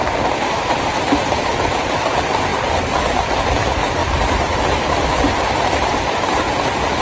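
Steady tyre and road noise heard from inside a moving car, with a low rumble swelling about halfway through as an oncoming pickup truck passes.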